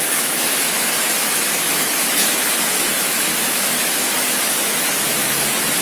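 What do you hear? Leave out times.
Steady rushing noise of running water, even and unbroken throughout.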